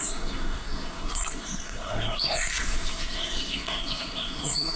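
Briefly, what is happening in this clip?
Birds calling: many short, high chirps and falling whistles, with a few sharp clicks in between.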